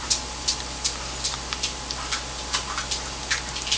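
Light, irregular clicks and ticks of hands rolling raw salmon slices around vegetables on a plastic cutting board, about a dozen small sounds at uneven intervals. A steady low hum runs underneath.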